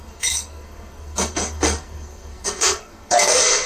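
Steel spoon clinking against a glass bowl while scooping out filling: a series of sharp clinks, then a longer ringing scrape near the end.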